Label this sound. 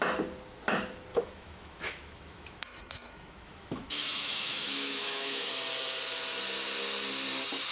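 angle grinder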